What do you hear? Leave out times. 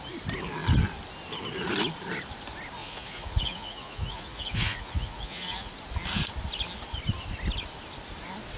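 An impala fawn bleating in short, wavering cries while a leopard seizes it, with people's low voices in the background.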